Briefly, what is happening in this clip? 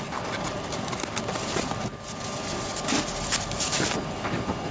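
Cardboard boxes being opened and handled, with scattered light knocks and clicks as boxes and plastic security cameras are set down on a counter, over a faint steady hum.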